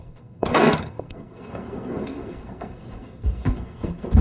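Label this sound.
knocks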